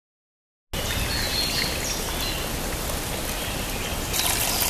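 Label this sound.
stream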